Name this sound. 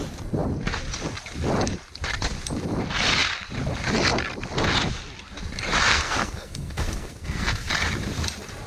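skis on snow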